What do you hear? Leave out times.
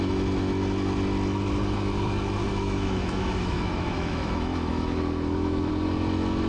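Rieju Marathon Pro 125 MRT enduro motorcycle's 125 cc single-cylinder engine running under way.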